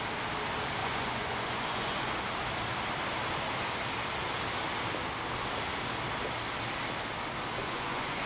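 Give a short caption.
Large goods elevator car travelling in its shaft, giving a steady rushing hum.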